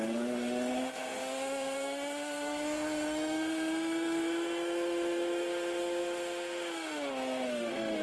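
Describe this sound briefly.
Ola Electric scooter's artificial engine sound in Vintage mode, played through its speaker like a motorcycle. It rises in pitch as the throttle opens, holds steady.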